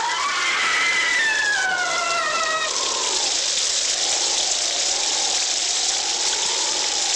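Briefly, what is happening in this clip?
A steady rain-like hiss with high tones gliding up and down over it in repeated arcs.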